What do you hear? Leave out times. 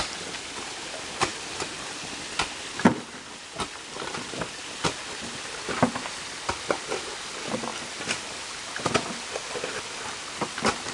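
Shovels digging and scraping into wet, gravelly silt washed into a small dam by heavy rain.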